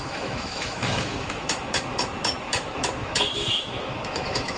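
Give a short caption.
Engine parts and a hand tool being handled.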